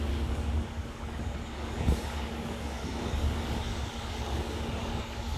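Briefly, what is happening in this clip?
Steady low rumble of street traffic.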